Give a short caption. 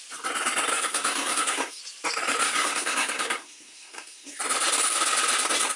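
Raw cassava root being grated by hand on a metal box grater.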